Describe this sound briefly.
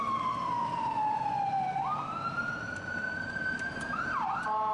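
Emergency-vehicle siren heard from inside the cab of a diesel Ford Super Duty rescue truck, with the engine running underneath.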